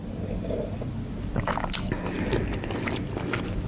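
Close-up mouth sounds of eating: swallowing a drink from a plastic bottle, then chewing with scattered soft clicks and crunches, most of them between about one and a half and two and a half seconds in.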